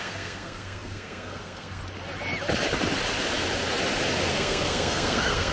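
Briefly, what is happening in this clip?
Surf washing onto a sandy beach, with wind buffeting the microphone.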